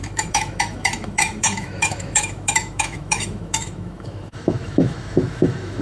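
A metal whisk clinks rapidly against the sides of a stainless-steel pot while it beats flour slurry into thickening soup, about three sharp clicks a second. After about four and a half seconds this gives way to a few duller knocks of a spoon stirring the thick soup against the pot.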